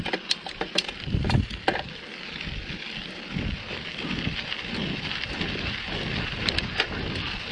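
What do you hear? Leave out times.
Mountain bike ridden over a rough dirt trail: tyre noise with sharp clicks and rattles from the bike, and wind buffeting the microphone in uneven gusts.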